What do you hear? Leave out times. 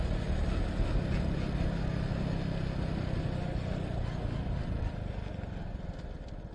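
Motorcycle engine running at road speed with wind rushing over the microphone.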